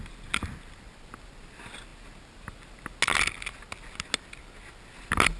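Two short scrapes in deep snow from a snowboarder moving through a tight tree glade, one about three seconds in and a louder one about five seconds in, with quiet between them.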